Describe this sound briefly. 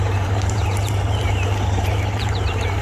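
A steady low mechanical hum that does not change.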